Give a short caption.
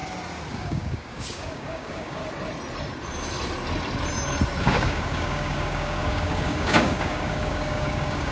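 Iveco Acco side-loader garbage truck running at raised revs while its hydraulic arm lifts and tips a wheelie bin, with knocks of the bin against the hopper.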